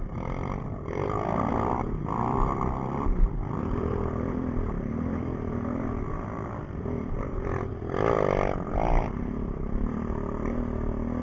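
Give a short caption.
Dirt bike engines running on a trail ride, the revs rising and falling again and again as the throttle is worked.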